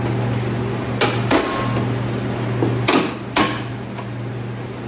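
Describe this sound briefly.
Plastic retaining clips snapping loose as a black trim panel is pried off the inside of a Jeep Wrangler tailgate.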